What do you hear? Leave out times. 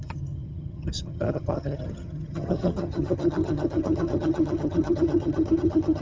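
Starter motor cranking the engine of an old Nissan B12 in a start attempt.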